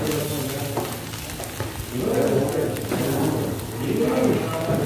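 Fried rice sizzling in a large steel wok over a gas burner while a ladle stirs it, with a few scrapes and knocks of the ladle on the pan.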